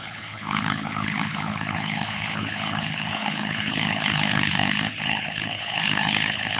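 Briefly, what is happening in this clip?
Mahindra Arjun 555 tractor's diesel engine running steadily under load while its rear rotary tiller churns through flooded paddy mud.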